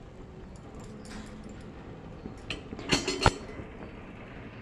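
Two or three short, sharp animal calls about three seconds in, over faint clicks.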